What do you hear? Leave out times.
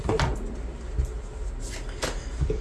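An oracle card deck being taken from its cardboard box and handled: scattered soft rustles, taps and card flicks.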